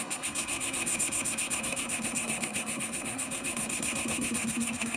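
Colchester metal lathe turning a short length of stainless steel tube while the tool faces its rough-sawn end square: a faint, even, rapid ticking, about a dozen a second.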